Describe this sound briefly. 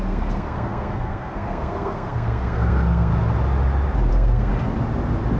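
Steady low background rumble and noise, with a few faint clicks.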